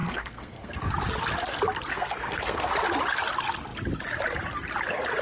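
Pool water splashing and sloshing in small, irregular splashes as a Vizsla puppy paddles.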